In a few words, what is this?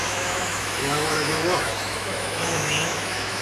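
RC car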